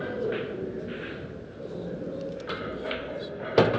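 English pool shot: one sharp click near the end as the cue strikes the cue ball and the balls make contact, over quiet room murmur.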